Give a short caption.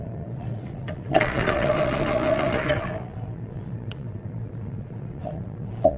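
Classroom noises over a steady low hum.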